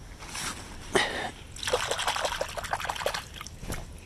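Shallow creek water being disturbed: a single splash about a second in, then a second and a half of quick small splashes and trickling.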